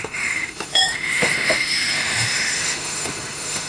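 Pencil scratching back and forth on paper, with a single sharp ringing clink about a second in.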